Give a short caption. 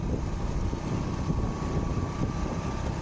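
Steady driving noise of a vehicle on the road: a continuous low rumble with wind, and a faint high whine that slowly wavers in pitch.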